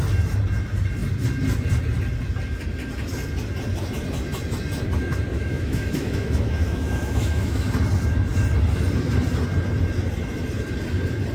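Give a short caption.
Container freight train's cars rolling past: a steady, loud rumble of steel wheels on rail with clicks over the rail joints, and a steady high-pitched tone above it.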